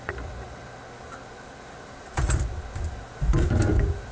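Hand tools being handled and set down on a wooden workbench: a light click, then several dull knocks and clunks in the last two seconds. A steady low hum runs underneath.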